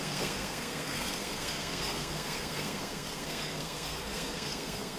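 Sliced onions frying in hot mustard oil in a kadhai, a steady sizzle, partway through being browned to golden.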